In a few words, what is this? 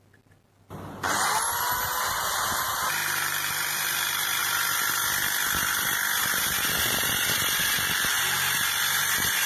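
circular saw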